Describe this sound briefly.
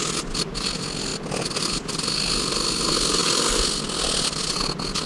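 Pencil scratching faintly across paper as it shades a sketch in hatched strokes, a continuous rough rasp with a few brief breaks.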